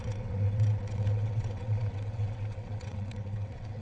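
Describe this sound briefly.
Riding noise of a bicycle heard through a handlebar-mounted camera: a steady low rumble of tyres on wet tarmac mixed with wind on the microphone.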